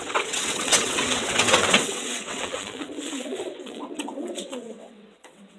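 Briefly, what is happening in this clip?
Homing pigeons cooing together in their loft, a steady overlapping warble from many birds.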